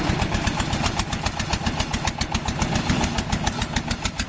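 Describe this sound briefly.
Small self-propelled walk-behind corn harvester's engine running steadily under load as the machine cuts through corn stalks, with a rapid, even chugging beat.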